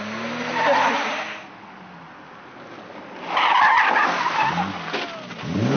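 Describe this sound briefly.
BMW E30 325i rally cars passing on a loose-surface stage.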